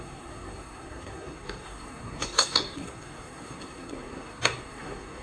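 A steel spoon clinking and scraping against the wells of a metal paniyaram pan as the paniyarams are turned over: a quick cluster of about four sharp clinks, then single clinks a couple of seconds apart, over a steady low hiss.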